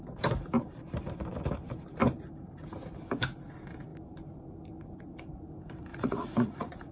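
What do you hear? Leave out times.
Paper sheets being handled and laid down on a wooden desk: scattered rustles and small knocks, about a dozen, over a low steady room hum.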